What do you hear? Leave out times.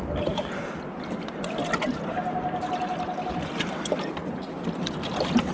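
Water lapping around a small drifting boat, with soft clicks and rustles of hands handling fishing line and bait.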